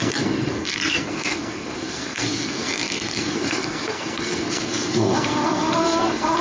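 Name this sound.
chicken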